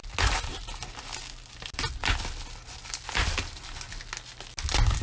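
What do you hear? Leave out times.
Bubble-padded plastic mailer being torn open and crinkled by hand, with a run of sharp crackles and knocks.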